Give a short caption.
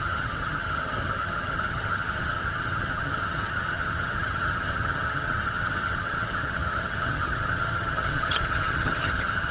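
Sportfishing boat running at speed: a steady drone of its engines with the rush of water and wind along the hull.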